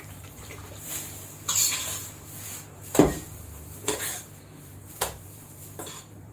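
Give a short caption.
A metal spatula clinking and tapping against hard kitchen surfaces and utensils as whipped cream is scooped out and dolloped onto sponge cake layers.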